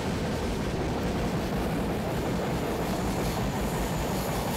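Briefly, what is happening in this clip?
Passenger express train running on the rails: a steady rumble and clatter of wheels on track.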